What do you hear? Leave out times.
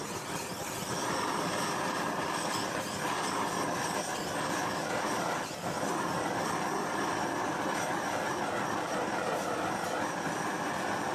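Handheld butane blowtorch burning with a loud, steady rushing hiss of flame as it is played over a sauced octopus skewer.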